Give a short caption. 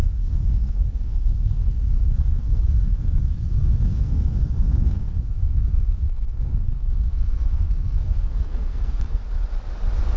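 Car driving, with a loud, steady low rumble of road noise and wind on the microphone.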